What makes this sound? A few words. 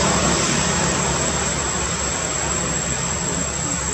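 engine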